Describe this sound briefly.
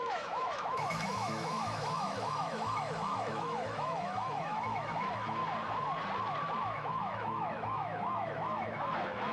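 Police car sirens, several at once.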